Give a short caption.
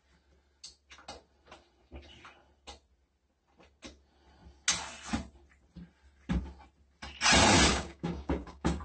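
Cordless drill driving screws through the side of a recessed medicine cabinet into the wall, in several short bursts, with clicks and knocks of handling between them.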